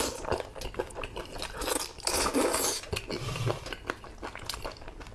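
Close-miked eating: a man biting into and chewing spicy chicken feet, with irregular wet crackling and crunching bites.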